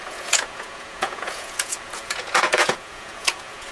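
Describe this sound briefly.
Scattered clicks and short scraping strokes from a handheld ATG adhesive tape gun being run over paper and handled.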